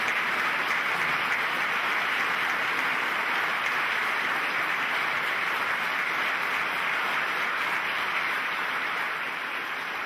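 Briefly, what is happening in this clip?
Concert audience applauding.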